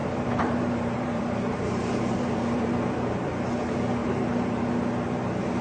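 Weisser 16-inch gap-bed engine lathe running, its motor and headstock gearing giving a steady hum with one constant tone as the spindle and chuck turn. A single click about half a second in.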